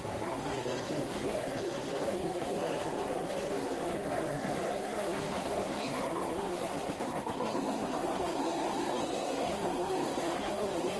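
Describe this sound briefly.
Freight train's full-cowl diesel locomotive sounding its air horn for the grade crossing: two long blasts, a short one and a long one, over the low rumble of the engine.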